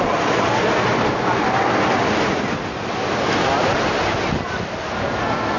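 Wind buffeting the microphone on the open top deck of a moving sightseeing bus, a rushing noise that rises and falls in gusts every second or two.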